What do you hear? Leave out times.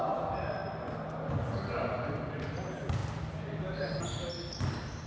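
Pickup basketball game on a hardwood court in a large gym: a basketball bouncing, sneakers squeaking in short high chirps, and players' voices throughout.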